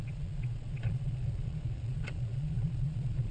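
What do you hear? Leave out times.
Car interior noise while driving: a steady low rumble of engine and tyres on the road.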